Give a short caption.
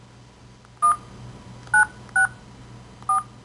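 Touch-tone telephone keypad being dialed: ten short key-press tones at an uneven typing pace, each a two-note beep, over a faint low hum.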